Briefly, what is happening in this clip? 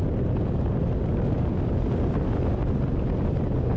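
Steady road and wind noise from a vehicle driving at speed along a highway, an even low rumble with wind rushing over the microphone.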